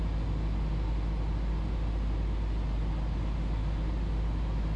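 Cessna 172's piston engine and propeller droning steadily in the cabin, a constant low hum with no change in pitch or level.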